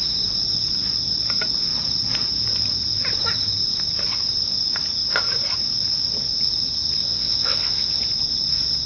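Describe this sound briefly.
Insects singing in a steady, high-pitched chorus.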